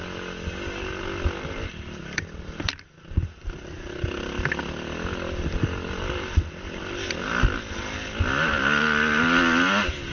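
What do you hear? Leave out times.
Off-road dirt bike engine under way.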